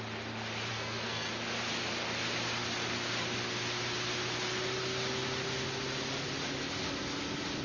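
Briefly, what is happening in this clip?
A fishing boat's motor getting under way.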